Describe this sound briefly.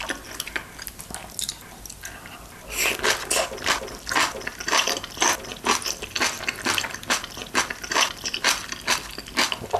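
Close-miked eating: chewing of fresh cabbage kimchi, with many small crisp, wet clicks.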